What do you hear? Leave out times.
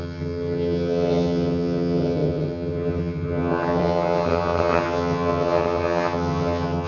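Honda TRX300EX ATV's single-cylinder four-stroke engine running through an FMF PowerCore 4 exhaust.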